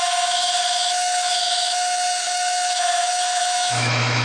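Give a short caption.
Metal lathe taking a cut on hard steel hex bar with a round-nose tool, the cut chattering with a steady high-pitched squeal.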